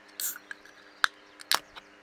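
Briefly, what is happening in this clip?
Bread rolls frying in butter in a carbon-steel pan, the fat crackling and spitting in quick fine pops.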